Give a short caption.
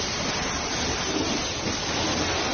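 High-pressure washer jet spraying water onto a truck's front grille: a steady, loud hiss.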